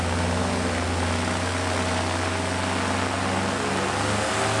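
Vittorazi two-stroke paramotor engine and propeller running steadily during its break-in run, with a brief change in pitch about four and a half seconds in.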